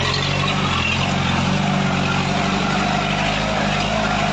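Off-road Jeep's engine running under load, heard from inside the cabin, its note stepping up slightly about one and a half seconds in.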